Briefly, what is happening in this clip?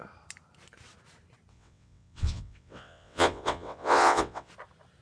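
Small carburetor parts handled on a wooden workbench.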